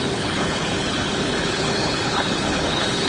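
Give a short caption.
Four-head CNC mortising machine's high-speed router spindles running and cutting mortise slots in wooden rails: a steady whine over the noise of the cutting.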